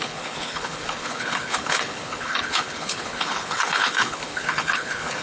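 Irregular light clicks, taps and scrapes of fingers working on the plastic underside of a Sony Vaio laptop around its hard drive cover, with a quick run of louder clicks about three and a half seconds in.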